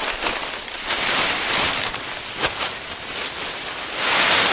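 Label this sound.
leaves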